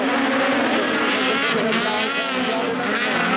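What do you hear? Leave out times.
Several air-cooled Volkswagen Beetle autocross racers running together on a dirt track, their engines overlapping and rising and falling in pitch as they accelerate and lift through the corners.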